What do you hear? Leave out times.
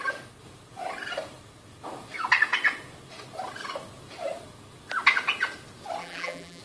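Tom turkey calling at its own reflection in a mirror, as if at a rival.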